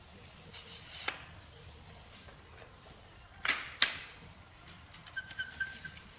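Hard plastic clicks and knocks as twin adhesive cartridges are fitted into a dual-cartridge dispensing gun. There is one click early, and two sharp clicks about three and a half seconds in are the loudest. A faint short squeak comes near the end.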